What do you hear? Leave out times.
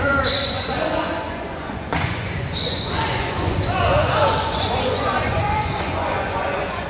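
An indoor volleyball rally: the ball is struck and hit again and again in an echoing gym, amid shouts from players and spectators.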